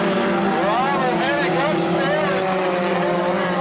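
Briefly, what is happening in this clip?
Several Pony Stock race cars' four-cylinder engines running hard together, their pitch wavering up and down as they rev and lift around the track.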